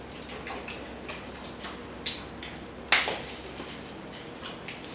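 Chopsticks clicking and tapping against plates as small candies are picked up, in an irregular scatter of light clicks with one sharper click about three seconds in.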